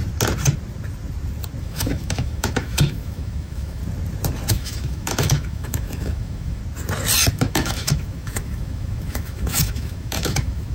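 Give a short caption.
Glossy oracle cards being flipped through one by one in the hands, with faint, irregular clicks and slides as each card is moved.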